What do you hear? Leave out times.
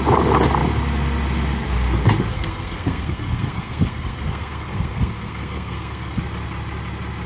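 Diesel engine of a crane truck running.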